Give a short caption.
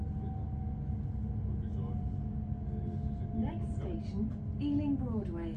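Interior sound of an Elizabeth Line Class 345 electric train under way: a steady low rumble and hum of wheels on track.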